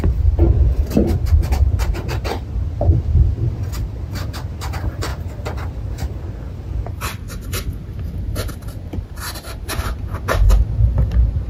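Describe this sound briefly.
Kitchen knife peeling strips of skin off fresh eggplants: a run of faint, short scraping strokes.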